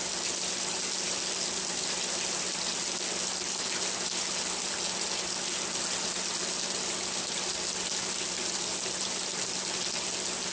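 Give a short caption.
Rain falling steadily, with many small sharp drop ticks through it and a faint steady low hum underneath.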